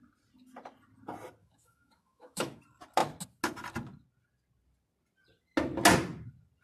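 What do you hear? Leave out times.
Hood of a Volkswagen Jetta Mk3 being lowered: a few knocks and clicks as it is handled.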